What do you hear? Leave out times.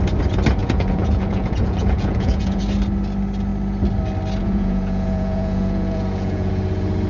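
Yanmar B37 mini excavator's diesel engine running steadily, heard from the cab.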